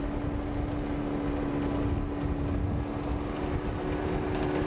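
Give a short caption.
Off-road vehicle engine running steadily over a rumbling ride noise.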